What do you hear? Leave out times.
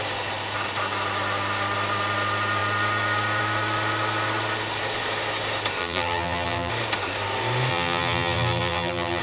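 Engine of a car being driven on a road, running steadily with a low hum whose pitch rises in slow sweeps as it gathers speed.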